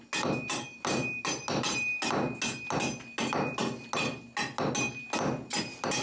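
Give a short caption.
Hand hammer striking a concrete hollow-block wall again and again.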